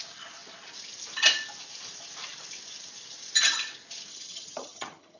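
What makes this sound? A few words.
water tap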